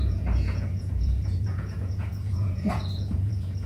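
A cricket chirping in a fast, even rhythm, about four chirps a second, over a steady low hum from the aquarium pump.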